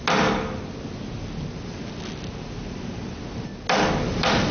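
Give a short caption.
Four sharp knocks or bangs, each with a short ringing tail.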